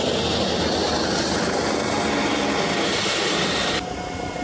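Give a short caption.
Helicopter flying, a loud steady rotor and turbine noise.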